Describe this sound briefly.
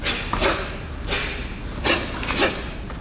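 Taekwon-do uniform snapping with each punch and kick of a pattern, mixed with feet landing on foam mats: about six short, sharp swishes and cracks at irregular spacing.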